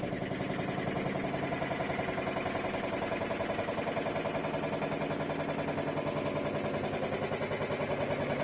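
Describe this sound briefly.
Electrolux front-loading washing machine running its spin.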